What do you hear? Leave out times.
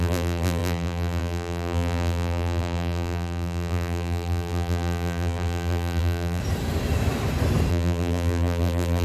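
Freight train cars rolling steadily past: a continuous rumble with the clickety-clack of wheels over rail joints, and scattered clicks.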